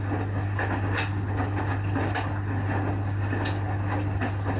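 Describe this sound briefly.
Asko front-loading washing machine tumbling a load of clothes at wash speed.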